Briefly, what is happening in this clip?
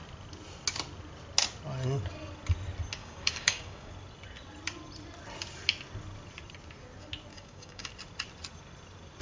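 Small metal clicks and light rattles of a laptop hard-disk caddy and its tiny screws being handled as the screws are taken out with a screwdriver. The clicks come irregularly.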